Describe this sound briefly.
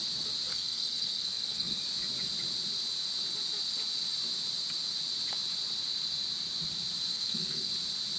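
Steady insect chorus, a high, even drone that holds unbroken throughout.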